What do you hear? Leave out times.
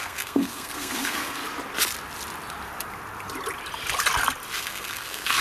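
Water being poured onto potting soil, trickling and splashing.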